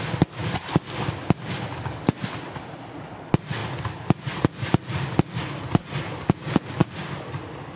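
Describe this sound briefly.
Daytime aerial fireworks shells bursting in a dense, continuous barrage.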